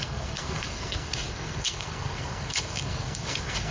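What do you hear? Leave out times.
Forest ambience: a steady low rumble under a constant high-pitched insect drone, with sharp clicks scattered irregularly throughout.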